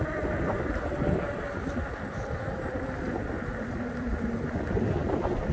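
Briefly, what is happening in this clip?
Wind buffeting the microphone over a steady road rumble as a Veteran Sherman electric unicycle is ridden along asphalt.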